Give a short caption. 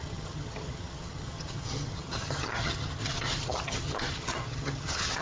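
Room tone: a steady low hum with scattered small clicks and rustles.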